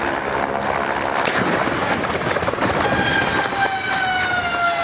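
Helicopter crashing: a rush of rotor noise broken by a run of crunching impacts in the first half. About halfway through, a whine with several overtones starts and slowly sinks in pitch.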